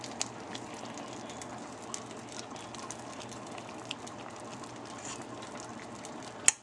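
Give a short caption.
A pot of stew bubbling at a steady simmer.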